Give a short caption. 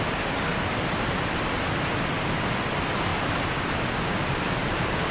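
Rushing water of a waterfall: a loud, steady rush that holds even throughout.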